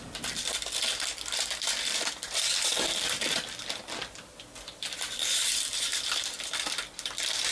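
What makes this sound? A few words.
card pack wrapper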